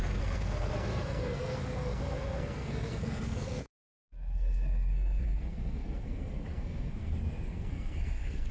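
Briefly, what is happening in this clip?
Road traffic noise of motorcycles and cars on a bridge, with a steady low rumble and engine notes that waver as vehicles pass.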